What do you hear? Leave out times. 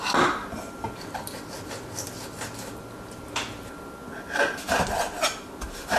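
Sliced shallots and fennel sizzling in a hot wok, stirred and scraped with a wooden spatula. Before this there are scattered clicks and knocks of kitchen handling.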